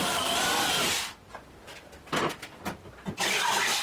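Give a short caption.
Corded electric hand drill boring a pilot hole through plywood.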